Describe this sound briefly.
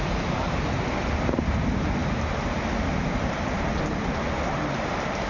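Heavy rain pouring down in a steady, unbroken rush, with a deep rumble underneath.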